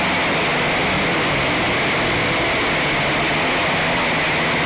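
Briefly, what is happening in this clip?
A small drone's motors and propellers running, picked up by its own onboard camera microphone: a very loud, steady whirring drone with small shifts in pitch as it flies.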